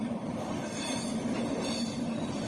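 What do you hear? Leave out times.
Express passenger train coaches rushing past at speed without stopping: a loud rumble of wheels on rail with a high metallic squeal and clatter.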